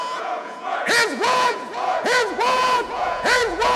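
A group of men shouting a chant in unison: short calls about once a second, each sweeping up and then holding one steady pitch.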